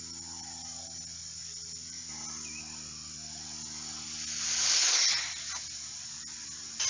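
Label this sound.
RC car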